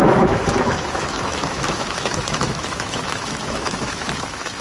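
A thunderclap rumbling at the start and dying away within about a second, over steady rain falling with many small drop ticks.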